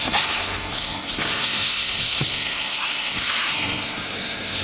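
Compressed air hissing steadily at a tyre changer, starting about a second in and easing off near the end, after a couple of sharp metal clanks at the start.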